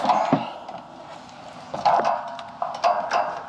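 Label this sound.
knocking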